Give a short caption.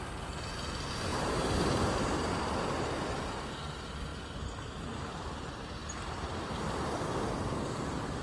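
Ocean surf breaking on a sandy beach.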